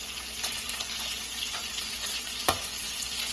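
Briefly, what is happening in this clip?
Slices of pork loin frying in a pot, a steady sizzle with scattered sharp pops.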